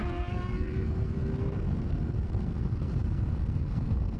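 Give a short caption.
Another motorcycle accelerating past.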